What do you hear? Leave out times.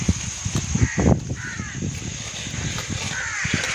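A hand rubbing rock salt in water around the bottom of a metal bowl to dissolve it, a gritty, uneven scraping.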